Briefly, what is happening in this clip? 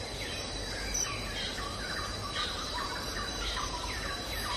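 Tropical outdoor ambience: a steady high insect drone with many short bird chirps.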